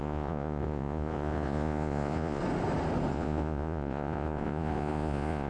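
Steady road noise of a car driving at highway speed, a low rumble of tyres, engine and wind heard from inside the moving car.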